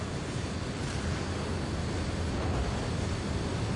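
Steady rushing background noise with no distinct events, a little louder from about a second in.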